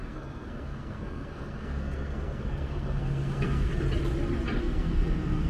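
Low engine rumble of a passing road vehicle over city street noise, growing louder about halfway through.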